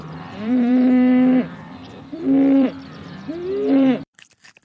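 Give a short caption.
A string of different animal sounds, one after another: a steady low rumbling noise, scattered clicks, a run of quick high chirps.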